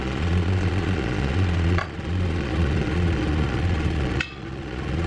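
A steady, loud mechanical hum from a running motor, broken by a short click and dip about two seconds in and again near the end.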